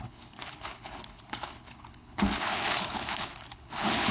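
Thin plastic bag crinkling and rustling as it is handled, starting about halfway in after a quiet stretch with a few faint taps, and pausing briefly near the end.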